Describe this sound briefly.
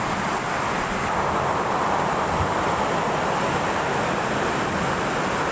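Heavy rain pouring down steadily, a dense, even rushing noise with no breaks.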